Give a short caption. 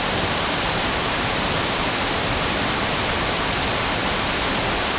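TV static: a steady, even hiss that never changes, strongest in the high end.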